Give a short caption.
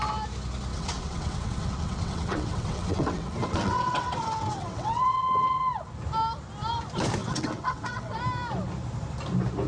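Backhoe's diesel engine running steadily while its bucket bashes and crushes a wrecked car body.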